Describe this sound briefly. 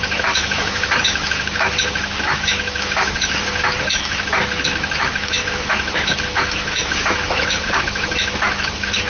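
Ross yoke low-temperature Stirling engine running very slowly.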